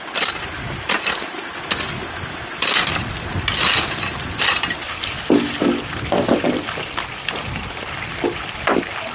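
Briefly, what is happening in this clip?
A blade chopping into a green bamboo pole to notch it.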